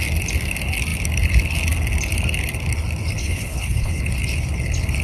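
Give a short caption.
Spinning fishing reel being cranked to retrieve the line.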